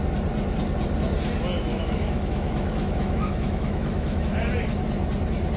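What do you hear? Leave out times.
EMD G8 diesel-electric locomotive idling, a steady low engine drone.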